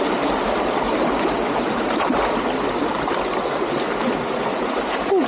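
Forest stream flowing over rocks, a steady rush of water. A brief falling tone cuts in once about five seconds in.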